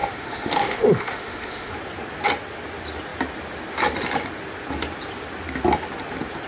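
Irregular clicks and crinkles of a plastic PET water bottle being handled while cord is tied around its neck, with a soft rustle of the cord.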